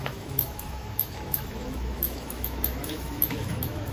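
Wet eating sounds of rice and curry eaten by hand: chewing and squishing, with irregular sharp wet clicks.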